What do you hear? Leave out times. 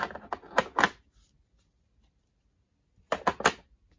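Diecast metal toy coins clicking and clacking against a plastic display stand as they are set in place.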